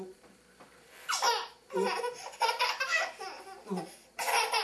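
Laughter in repeated loud bursts, starting about a second in.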